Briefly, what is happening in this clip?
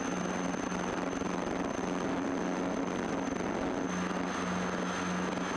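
Piper Seneca's twin piston engines and propellers running at high power, a steady loud drone with a low hum heard inside the cockpit, as the aircraft recovers from a practice stall.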